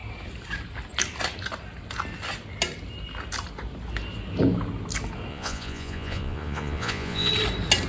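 Close-up chewing of a mouthful of rice and fish eaten by hand, with scattered small wet clicks as fingers mix rice on a steel plate.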